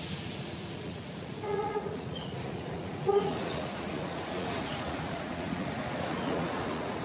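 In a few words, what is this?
subway train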